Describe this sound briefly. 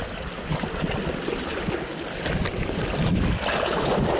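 Wind buffeting the microphone over waves washing against shore rocks.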